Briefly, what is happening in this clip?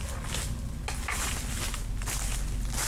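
Footsteps crunching through dry fallen leaves in a few separate spells, with rustling and handling noises in between, over a steady low rumble.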